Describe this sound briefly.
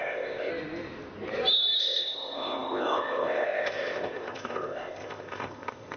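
Indistinct shouting from players in a large indoor sports hall, broken by several sharp thuds of a football being kicked.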